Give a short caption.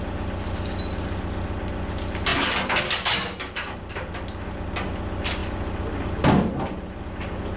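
Komatsu excavator's diesel engine idling, with metal chain clanking several times.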